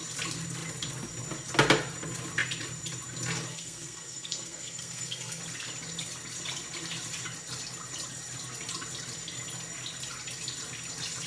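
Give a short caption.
Kitchen tap running steadily into a sink while raw pork steaks are rinsed under it, with a few sharp knocks and clatters.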